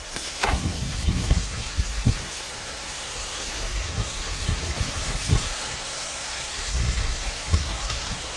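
Wind buffeting the microphone in uneven low gusts over a steady outdoor rustle, with a sharp click about half a second in.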